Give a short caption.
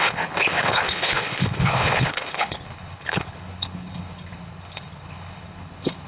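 A small dog panting close by as it plays with a ball on grass, amid irregular scuffs and knocks.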